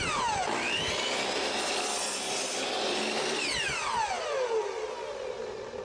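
Compound miter saw motor whining up to speed and its blade cutting a miter through an oak board. Near the end the motor winds down with a falling whine.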